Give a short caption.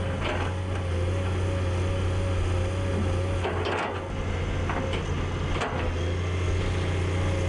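Komatsu PC210 hydraulic excavator's diesel engine running steadily under working load, with scattered knocks and clunks of the bucket working rock and soil.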